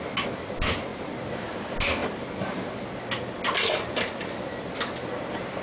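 Irregular clicks and knocks from hand work on air-conditioner piping and its ceiling hanger: two sharper knocks about one and two seconds in, the second the loudest, among lighter clicks.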